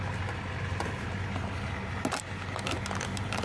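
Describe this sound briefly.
Vehicle engine idling with a steady low hum.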